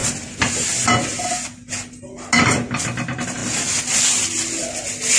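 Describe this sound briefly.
Non-stick frying pan clattering and knocking against a gas stove's grates as it is handled.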